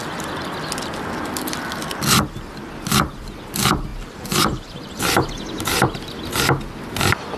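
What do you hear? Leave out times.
Chopping on a wooden board.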